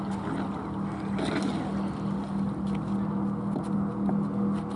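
Radio-controlled electric speedboat running on a 4S LiPo pack, its motor surging in a short burst of throttle about one and a half seconds in as it comes in, over a steady low hum. A single sharp knock about three and a half seconds in as the hull is scooped into a landing net.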